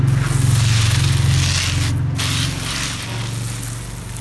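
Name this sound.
water spray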